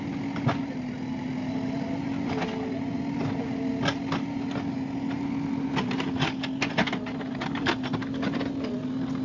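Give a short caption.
JCB 3DX backhoe loader's diesel engine running steadily under working load as the backhoe digs.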